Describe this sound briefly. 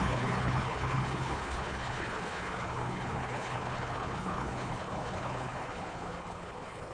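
Amtrak passenger train's stainless-steel cars passing at speed close by, a steady rush of wheel and air noise with scattered clicks of wheels over rail joints.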